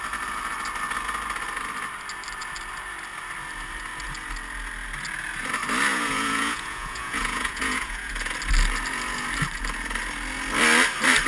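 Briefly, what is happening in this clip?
Dirt bike engine revving up and down as the bike is ridden hard over rough ground, with knocks and rattles from the bike hitting bumps.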